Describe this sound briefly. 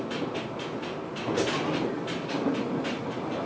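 Running sound heard inside a Fukuoka City Subway 1000N-series car at speed: a rapid, continuous run of wheel clicks over the track above a steady rumble of the running gear.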